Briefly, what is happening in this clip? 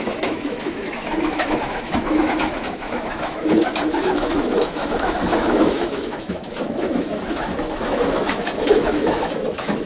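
Racing pigeons, widowhood cocks in their loft nest boxes, cooing continuously, several birds overlapping, with scattered short clicks among them.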